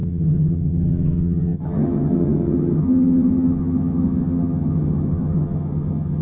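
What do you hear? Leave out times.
Camaro ZL1's supercharged 6.2-litre V8 through a Corsa NPP cat-back exhaust, heard from inside the cabin while driving.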